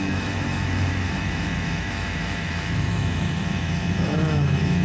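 Electric hair clipper running with a steady buzz as its blade cuts short hair at the temple, blending a fade.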